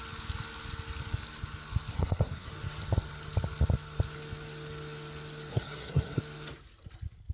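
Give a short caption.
1968 Monomatic Model A recirculating toilet flushing.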